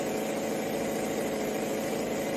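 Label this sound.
model engine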